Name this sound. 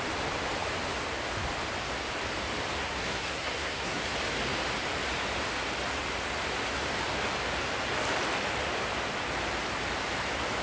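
sea waves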